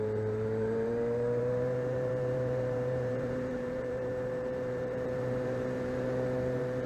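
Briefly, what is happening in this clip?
Electric motor and propeller of an RC plane whining steadily in flight.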